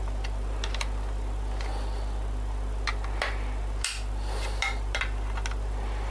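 Plastic housing of an IEK AVR-1 automatic transfer switch module being worked apart by hand: scattered sharp clicks and knocks, the loudest about three and a half, four and five seconds in. A steady low hum runs underneath.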